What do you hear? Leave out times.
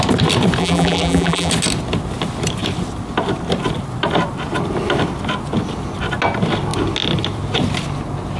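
A hand ratchet with a 10 mm socket clicking as bolts are backed out.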